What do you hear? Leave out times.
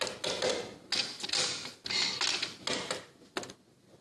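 Small plastic toy figures being tapped, knocked and set down on a wooden tabletop: a quick, irregular run of clicks and taps.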